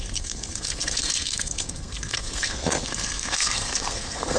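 Shallow, muddy creek water sloshing and splashing in irregular bursts as people work in it, with a few sharper splashes.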